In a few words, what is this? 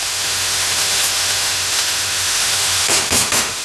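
frying food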